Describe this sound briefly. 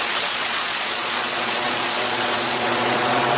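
Autogyro's engine and pusher propeller running in flight, close to an airframe-mounted camera, over a steady rush of airflow.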